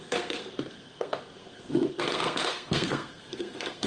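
Chess pieces being set up on a wooden board: a run of irregular clicks and taps as pieces are put down, with a brief clatter of several pieces about two seconds in.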